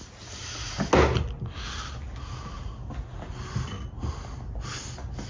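A single sharp crack about a second in as an axe strikes a log on a chopping block, followed by several short, breathy exhalations.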